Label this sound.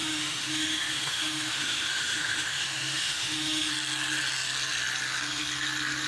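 electric toothbrush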